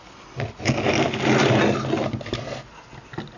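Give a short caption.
Handling noise.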